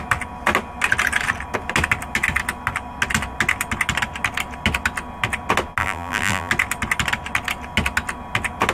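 Keyboard typing: a quick, irregular run of sharp keystroke clicks, several a second, over a faint steady hum.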